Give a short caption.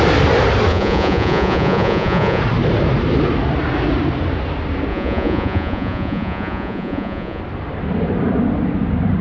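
Gulfstream G650ER business jet's twin Rolls-Royce BR725 turbofans at takeoff power as it rolls down the runway.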